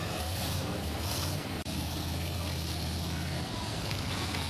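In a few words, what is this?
truck engine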